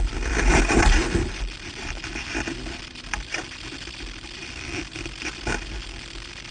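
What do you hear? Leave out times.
A rider shifting on a parked motorcycle, his leather suit rustling and scraping against the bike's tail bodywork, with scattered clicks and several knocks.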